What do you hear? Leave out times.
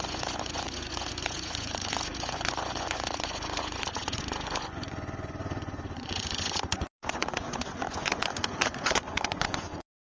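ATV engine running as it rides along a gravel road, with stones crunching and clicking under the tyres.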